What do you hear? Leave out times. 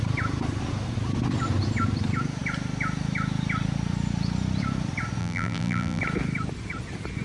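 White-breasted waterhen calling.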